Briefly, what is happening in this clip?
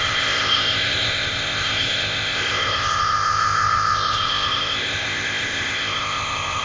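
T-blade hair trimmer running with a steady buzz as it cuts short hair.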